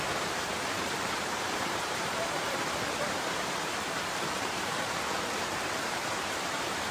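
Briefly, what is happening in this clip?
Steady, even rushing hiss of rain and flowing floodwater.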